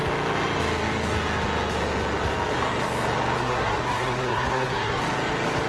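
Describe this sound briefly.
2007 Moto Guzzi Griso 1100's V-twin engine running under way through a series of bends, mixed with wind rush.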